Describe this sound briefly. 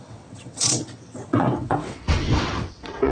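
Hands handling thin metal cut-out pieces on paper and a board: scattered light clicks and taps.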